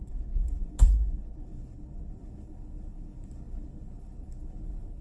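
Scattered light clicks from a computer mouse, with one sharp, louder click and a low thump about half a second in.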